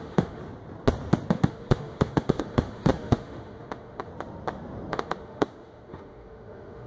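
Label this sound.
fireworks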